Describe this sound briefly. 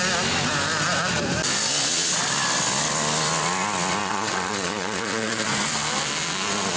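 Several vintage twin-shock motocross bikes racing, their engines revving up and down over one another as they pass and climb the hill.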